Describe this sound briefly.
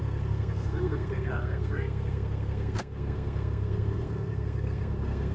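Engine of a Kubota utility vehicle running steadily under load as it pulls a cable to yank a hung-up tree down, heard from inside the cab.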